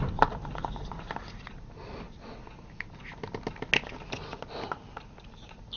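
Small plastic clicks and rubbing as a black inline blade-fuse holder on a radio's power leads is handled and worked open to expose its fuses. There is a louder handling rustle just after the start and a sharp click under half a second in.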